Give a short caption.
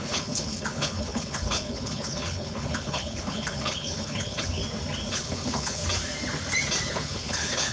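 Potter's wheel turning while wet clay is thrown on it by hand: a low hum with a run of quick, fairly even clicks.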